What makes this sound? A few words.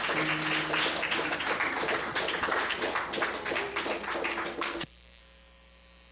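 applause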